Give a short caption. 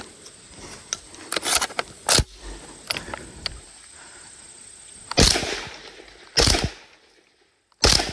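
Tavor TS12 12-gauge semi-automatic bullpup shotgun firing eleven shots.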